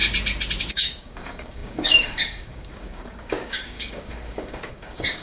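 Caged siskins chirping: a quick rattling trill at the start, then repeated short high calls, each dropping sharply in pitch.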